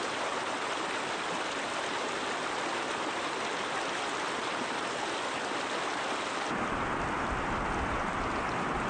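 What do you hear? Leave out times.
Rushing water of a mountain stream, a steady rush without breaks.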